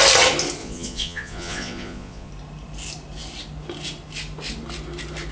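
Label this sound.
safety razor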